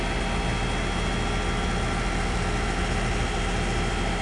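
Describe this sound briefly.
Goodman 2-ton central air conditioner / heat pump outdoor unit running steadily just after starting: a low compressor hum under the even rush of the condenser fan.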